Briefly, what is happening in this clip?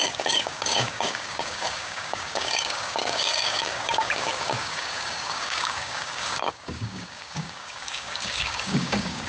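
Shrimp in a thick padang sauce sizzling and bubbling in a pan over a portable gas stove.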